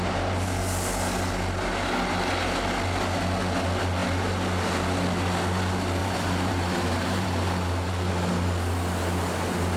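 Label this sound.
train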